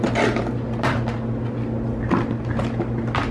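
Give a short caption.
Clear plastic blister packaging crackling and snapping as it is pulled open, with irregular sharp clicks as the hex key sets in their plastic holders are handled and lifted out.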